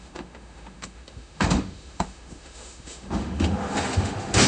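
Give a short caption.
Refrigerator being handled.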